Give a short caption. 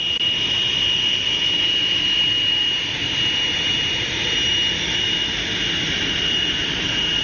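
Jet trainer's turbine engine running at low power while taxiing: a steady high whine over a dense rumble.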